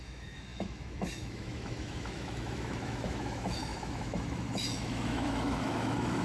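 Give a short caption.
CrossCountry diesel multiple unit passing at speed.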